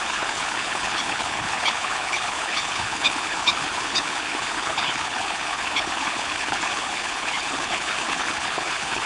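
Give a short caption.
A steady rushing hiss, like flowing water, throughout.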